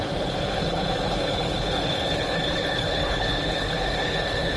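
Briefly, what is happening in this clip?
Jet engine heard from inside the cockpit.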